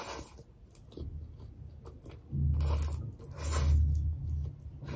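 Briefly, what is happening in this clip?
Close-miked eating of stir-fried noodles: four sharp slurps as strands are sucked into the mouth.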